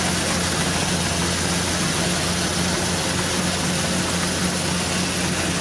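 Rice combine harvester running steadily while cutting, a low engine hum with a faster pulsing note above it over constant machine noise, heard close to the cutting header.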